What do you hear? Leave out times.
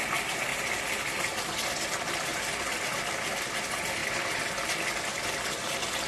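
Chicken curry in tomato gravy simmering in a pan over a lowered gas flame: a steady hiss of cooking liquid.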